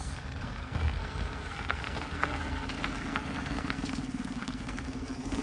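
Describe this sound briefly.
A train hauled by an ED75 AC electric locomotive running along the track: a steady hum that rises slightly in pitch, with scattered clicks from the wheels on the rails. It grows louder.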